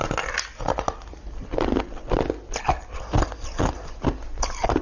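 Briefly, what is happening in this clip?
Thin slabs of hard colored ice being bitten and chewed.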